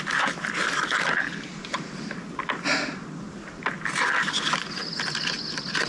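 Scattered light clicks and rustling of hands handling small objects.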